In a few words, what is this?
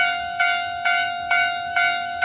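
train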